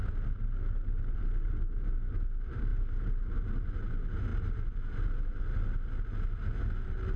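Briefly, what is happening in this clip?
Silver hatchback at racing speed on a track, heard from a camera on the outside of the door: heavy wind rush and rumble over the mic with engine and tyre noise, the engine note faintly climbing and breaking off again and again as it pulls through the gears.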